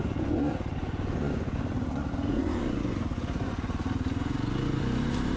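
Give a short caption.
Husqvarna FE350 dirt bike's single-cylinder four-stroke engine running as the bike is ridden, its revs rising and falling continually with the throttle.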